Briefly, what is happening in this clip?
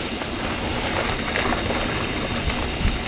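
Trek Roscoe 8 hardtail mountain bike rolling over a dirt trail: a steady rumble and rattle of the tyres and frame, with wind buffeting the camera microphone.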